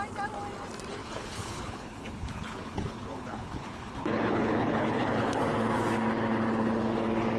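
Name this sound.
engine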